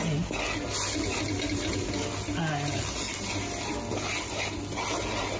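Curry powder, butter and onions sizzling in a pot while a wooden spoon stirs and scrapes through them: the curry being cooked out in the fat before the meat goes in.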